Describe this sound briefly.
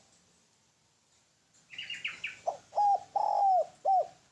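Spotted dove cooing.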